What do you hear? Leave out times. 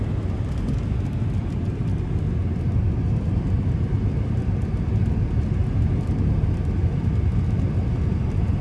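Steady road noise heard from inside a moving car: engine and tyre rumble on a wet road.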